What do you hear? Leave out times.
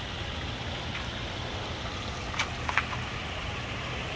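Koi pond waterfalls and stream running steadily, a continuous splashing rush of water.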